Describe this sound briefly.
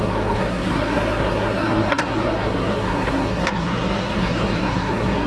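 JCB 3DX backhoe loader's diesel engine running steadily under load as it digs and loads soil, with a few sharp clanks along the way.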